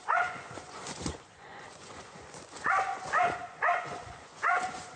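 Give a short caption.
West Siberian laika barking at a bear up a tree: sharp barks in short runs of one to four, about a dozen in all.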